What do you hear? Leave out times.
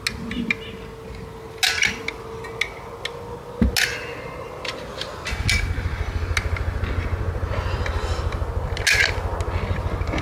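Scattered sharp clicks and wooden clacks: plywood truss gusset pieces being set down and a caulk gun's trigger squeezed to lay construction adhesive.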